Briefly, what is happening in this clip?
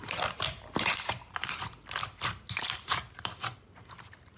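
Clear glitter slime being pressed and stretched by hand in a glass dish.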